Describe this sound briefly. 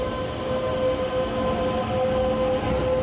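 Kintetsu limited express train (22000, 12200 and 12400 series cars coupled) pulling away from a platform.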